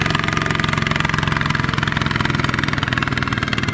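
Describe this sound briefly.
Two-wheel walking tractor's single-cylinder diesel engine running steadily under load while it pulls a loaded trailer through a muddy rice field.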